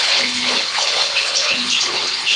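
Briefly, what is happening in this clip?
Food mixture frying in a thin layer of hot oil in an aluminium wok: a steady sizzle with frequent small crackles and spits.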